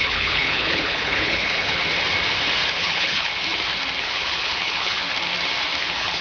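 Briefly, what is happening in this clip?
Model trains running on a layout: a steady whirring rumble of motors and wheels on the rails, with a thin high whine.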